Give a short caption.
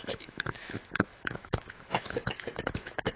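A Boston Terrier gnawing a hard chew bone right at the microphone: rapid, irregular clicks and knocks of teeth on the bone, mixed with snuffling sniffs through its nose.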